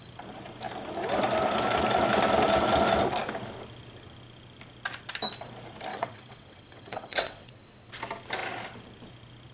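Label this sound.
sewing machine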